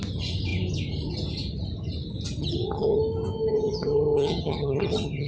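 Small birds chirping and twittering continuously. About halfway in, a long, steady low tone is held for about two seconds.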